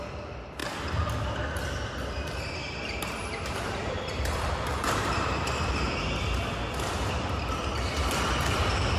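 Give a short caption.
Badminton rackets striking a shuttlecock again and again on several courts, with short squeaks of shoes on the court mats, all echoing in a large hall.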